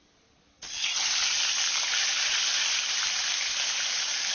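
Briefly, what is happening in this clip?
Turmeric-and-salt-marinated fish pieces frying in hot oil in a kadai.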